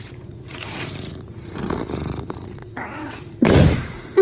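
Domestic cat purring steadily while being petted up close, with rustles of fur and hand rubbing near the microphone. The loudest rustle comes about three and a half seconds in. Two short pitched sounds follow near the end.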